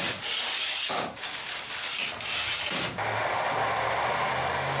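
Sliding side window of an Ikarus bus pushed along its track twice, each stroke a scraping hiss about a second and a half long; after that a quieter low steady hum.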